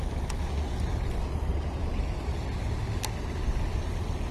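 Steady low outdoor rumble of wind and water, with two short sharp clicks, one about half a second in and one about three seconds in.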